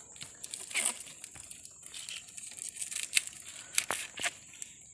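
Fishing net rustling and crackling as a mud crab is worked free of it by hand, with irregular sharp clicks and snaps, the loudest about a second in and again around four seconds in.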